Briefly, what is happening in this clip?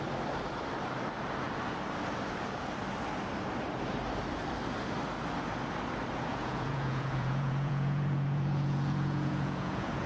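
Road traffic passing steadily.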